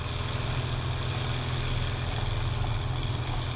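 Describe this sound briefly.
Single-engine piston airplane's engine and propeller running at takeoff power through the takeoff roll and climb-out.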